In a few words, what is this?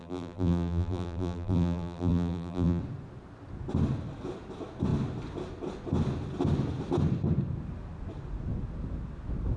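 thumps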